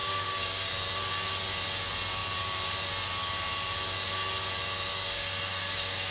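Small electric motors of a twin-propeller model aircraft running at a steady speed: an even whir with a steady high tone and no change in pitch.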